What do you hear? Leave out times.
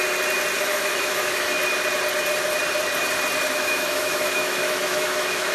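A machine running steadily: a continuous hiss with several steady humming tones, one of which wavers a little in pitch.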